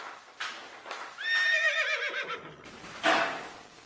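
A horse whinnying: one quavering call that falls in pitch, after a run of evenly spaced knocks. A loud burst of noise follows near the end.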